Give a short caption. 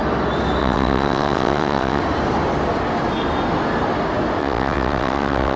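Street traffic noise around Hong Kong double-deck electric trams moving on a curve of track: a steady rumble and hiss.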